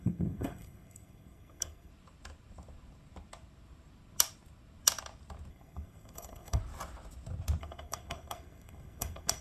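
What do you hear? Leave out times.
Plastic clicks and creaks of a Chevrolet Traverse instrument cluster's snap-lock clips and lens housing being worked by hand, with light handling rustles.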